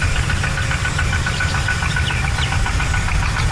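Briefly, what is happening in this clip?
Outdoor field ambience: a steady low rumble.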